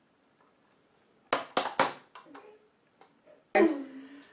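A woman clearing her throat: a few short rough hacks about one and a half seconds in, then a louder, rasping clear about three and a half seconds in, its pitch dropping.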